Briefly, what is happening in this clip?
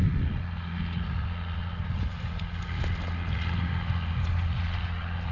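Challenger MT635B tractor's Sisu 7.4-litre six-cylinder diesel running steadily under load while pulling a side-dress nitrogen applicator: an even low hum with fainter higher tones above it.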